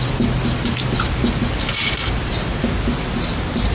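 Pen writing on a small paper card, in short irregular scratching strokes.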